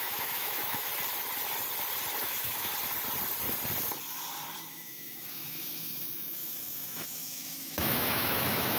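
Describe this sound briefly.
Everlast Power Plasma 82i plasma cutter on a CNC table cutting half-inch steel plate.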